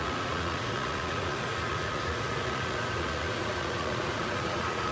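Steady hum and hiss of air-moving machinery, like a fan or ventilation blower, with a faint steady high whine over it.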